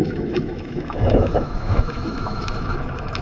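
Underwater ambience as heard through a diving camera: a steady muffled low rumble with scattered faint clicks.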